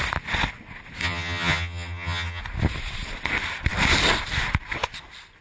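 Handling noise on a collar-mounted GoPro camera worn by a feral cat: fur scuffing and rubbing against the camera, with many irregular knocks and clicks as the cat moves, and a cluster of louder knocks near the end.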